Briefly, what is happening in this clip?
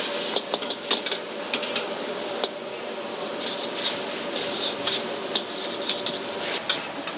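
Steel ladle and wok spatula clanking and scraping against a steel wok in irregular knocks as a soupy egg sauce is stirred over a charcoal stove, with a steady roar and hum underneath.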